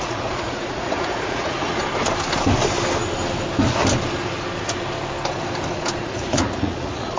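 Tipper lorry's diesel engine running steadily at low speed, heard inside the cab, with a handful of short knocks and rattles from the truck as it moves.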